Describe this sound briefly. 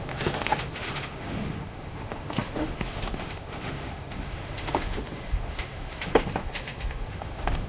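Lifted Ram Power Wagon pickup crawling down steep rock ledges: a low engine rumble under the crunch and crackle of tyres rolling over rock and loose gravel, with scattered knocks and scrapes.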